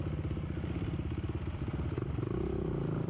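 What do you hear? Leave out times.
Trail motorcycle engine running, its pitch rising and falling with the throttle as the bike is ridden.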